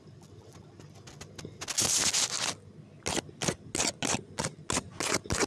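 A young child drinking from a small plastic drinking-yogurt bottle held to her lips, with sucking slurps: one longer slurp about one and a half seconds in, then a quick run of about eight short slurps, and another longer one near the end.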